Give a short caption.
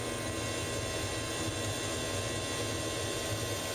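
Boeing 737-800's CFM56 jet engines at high power during the climb-out after take-off, heard from inside the cabin. A steady rush of engine and air noise carries constant high whining fan tones, with no change in level.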